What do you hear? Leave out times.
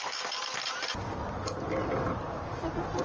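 Pliers gripping and twisting a seized brake caliper piston from a 1992 Toyota pickup to work it out of its bore.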